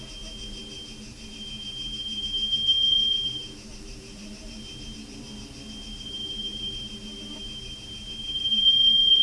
quarry, Marušići, Croatia - void voices - stony chambers of exploitation - borehole, microphony, words